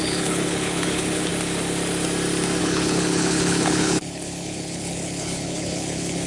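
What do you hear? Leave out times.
A small engine running steadily with a low pitched drone.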